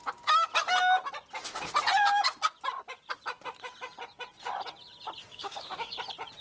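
Mother hen giving two loud calls in the first half, while her chicks peep constantly in quick, high, repeated cheeps that fill the second half.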